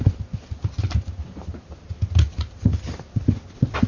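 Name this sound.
tapping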